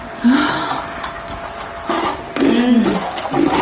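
Short wordless vocal sounds from people suffering the heat of very hot wing sauce: brief falling-pitch groans and hissing, sharp breaths.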